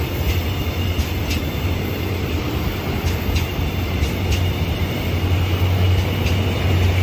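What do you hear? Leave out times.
Passenger coaches of a departing train rolling past a platform at low speed.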